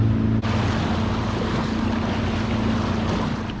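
Motorboat engine running steadily under way, with a loud rush of wind and water noise that takes over about half a second in while the engine's hum continues underneath.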